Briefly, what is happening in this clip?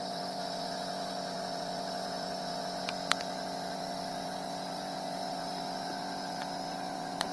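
Pari TurboBoy S nebulizer compressor running with a steady hum and a hiss of air through the nebulizer as it makes the mist. A few short, sharp clicks stand out over it.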